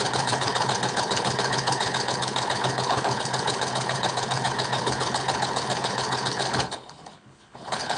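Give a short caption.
Brother electric sewing machine fitted with a walking foot, stitching a hem through thick handwoven towel cloth with a fast, even stitching rhythm. It runs in three spells.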